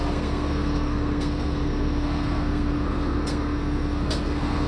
Sound effects > Vehicles
2005 New Flyer D40LF Loud Engine Fan (MiWay 0518)
I recorded the engine and transmission sounds when riding the Mississauga Transit/MiWay buses. This is a recording of a 2005 New Flyer D40LF transit bus, equipped with a Cummins ISL I6 diesel engine and Voith D864.3E 4-speed automatic transmission. This bus was retired from service in 2023. This specific bus has a fairly loud fan noise from either the engine fan or the air conditioner, heard in the video.